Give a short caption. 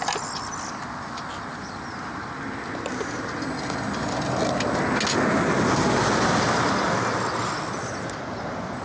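A road vehicle passing by.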